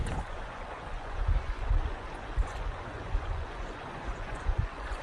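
Shallow creek water running over a stony bed, a steady rushing, with a few soft low bumps now and then.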